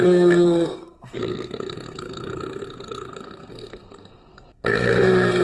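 A man belching loudly: a burp lasting about a second, then a long, quieter drawn-out belch, then another loud burp starting about four and a half seconds in.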